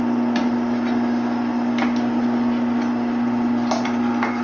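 Electric meat grinder running with a steady motor hum as venison chunks are pushed down the feed throat with a plastic stomper, coarse-grinding the meat. A few sharp clicks sound over the hum.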